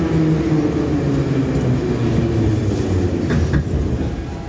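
Еж3 metro train braking into a station, heard from inside the car: its whine glides steadily down in pitch as it slows. The running noise eases off near the end as it comes to a stop.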